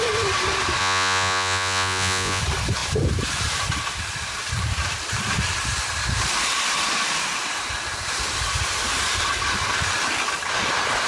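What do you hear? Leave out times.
Skis hissing and scraping over snow during a downhill run, with wind buffeting the microphone in gusts that come and go.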